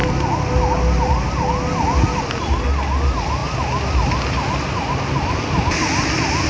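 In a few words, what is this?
siren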